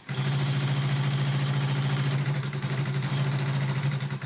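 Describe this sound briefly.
Industrial sewing machine stitching heavy canvas.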